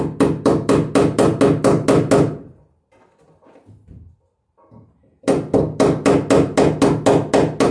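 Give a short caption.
Hammer driving a fastener into an overhead wooden ceiling joist.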